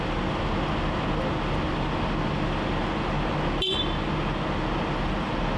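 Steady street and traffic noise. About three and a half seconds in, a single sharp click with a brief high chirp, like a short car-horn toot.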